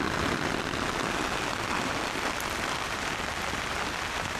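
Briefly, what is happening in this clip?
Steady rain falling, with a few louder single drips striking close by.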